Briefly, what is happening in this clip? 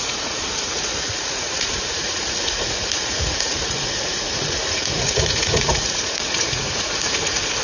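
Food frying in hot oil in a pan.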